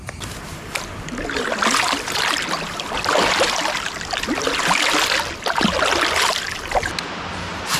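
Kayak paddle dipping and splashing in calm river water beside an inflatable paddleboard, a few irregular strokes with water trickling off the blade.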